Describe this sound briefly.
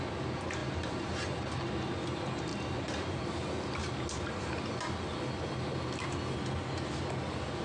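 Whole squid in marinade being turned and squeezed by hand in a stainless steel tray, giving scattered wet squelches and small sharp clicks at irregular moments.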